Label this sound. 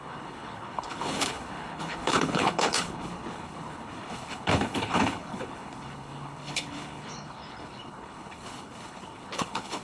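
handling noise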